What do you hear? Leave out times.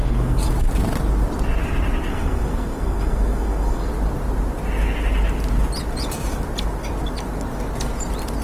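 Steady low rumble of distant traffic.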